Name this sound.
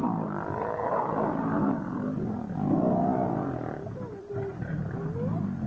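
lion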